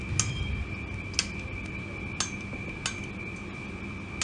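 Small metal clippers snipping parts from a thin etched steel sheet: about five sharp clicks roughly a second apart. A steady high faint tone runs underneath.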